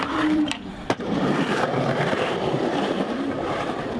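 Skateboard landing with a single sharp clack about a second in, then the urethane wheels rolling steadily over concrete pavement.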